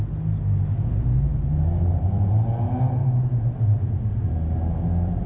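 A car driving, with a steady low rumble of engine and road noise. A higher engine note rises and falls near the middle.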